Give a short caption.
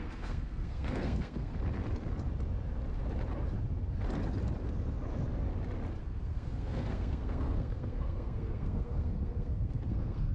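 Wind buffeting the microphone and mountain-bike tyres rolling over a trail at speed.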